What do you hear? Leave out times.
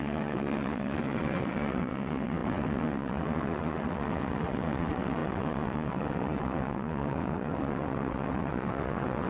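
Steady road traffic: cars and motorbikes driving past.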